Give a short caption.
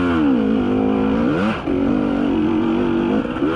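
Two-stroke 300 cc enduro motorcycle engine revving up and down over and over as the throttle is worked on a rough dirt trail, with a few brief drops as the throttle is closed.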